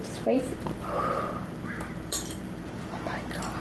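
Cooked noodles being pulled by hand from a bowl and dropped onto a plate: soft, low handling noise, with a single sharp clink of dish against dish about two seconds in. A few brief murmured voice sounds come in between.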